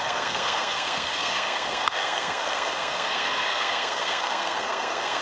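Gas torch flame hissing steadily as it heats the corroded tip of a spark plug to burn off the rust, with a single short click about one and a half seconds in.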